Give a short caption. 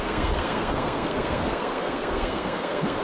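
Steady rush of river water.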